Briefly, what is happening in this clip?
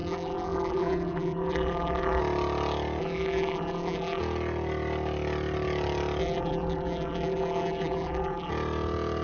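Royal Enfield Bullet 350's single-cylinder engine revving under load as the rear wheel spins in wet mud, the bike stuck; the revs dip and rise several times.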